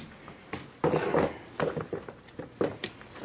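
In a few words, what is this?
water tap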